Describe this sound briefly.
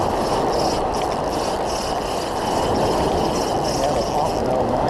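Small ocean waves breaking and washing up the beach in the shallows, a steady rushing noise with no breaks.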